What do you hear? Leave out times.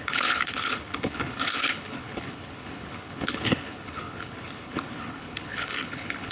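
Small plastic LEGO bricks and plates clicking and rattling as fingers sort through a loose pile and fit pieces together.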